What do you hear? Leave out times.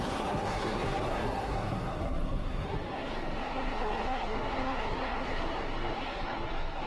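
Freight train hauled by a JR Freight electric locomotive passing close by, its wagons running loudly over the track with wheel clatter at the rail joints and a steady tone.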